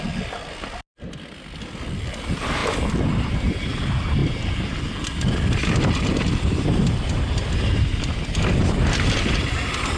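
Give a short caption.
Wind buffeting an action camera's microphone and knobby tyres rumbling over a dirt trail as a mountain bike rides downhill, with the bike rattling over bumps.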